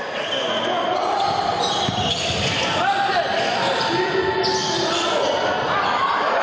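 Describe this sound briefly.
Indoor football match in a reverberant sports hall: the ball bouncing and being kicked on the hard court floor, with players and spectators shouting throughout.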